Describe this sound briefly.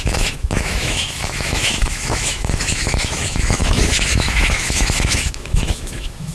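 Scissors snipping and clicking close to the microphone in quick, repeated strokes.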